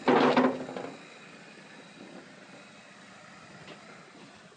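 Plastic wheels of a child's battery-powered ride-on toy jeep hitting and climbing aluminium chequer-plate loading ramps, with one loud metallic clatter about half a second in. After that comes a faint steady rumble as the jeep rolls along the metal trailer deck.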